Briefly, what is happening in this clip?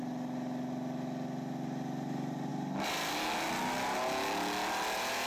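A 2009 GMC Sierra's 5.3-litre V8, breathing through long-tube headers and a 4-inch Gibson Metal Mulisha exhaust, running under load on a chassis dyno. It holds steady at part throttle for most of the time.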